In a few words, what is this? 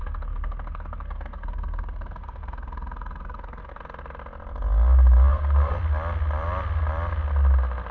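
paramotor engine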